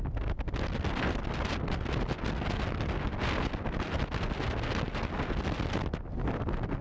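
Wind buffeting the action camera's microphone with a heavy, steady rumble, mixed with hikers' footsteps on snow.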